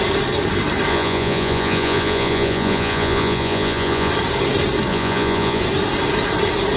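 Barwell electric peanut roaster running, its motor turning the stirring arm as coffee beans tumble and rustle steadily in the lidded pan, near the end of a dark roast.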